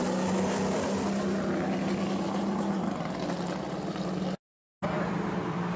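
Hot rod engines running with a steady drone as the cars drive past. The sound cuts out for a moment about four and a half seconds in, then a steady engine drone carries on.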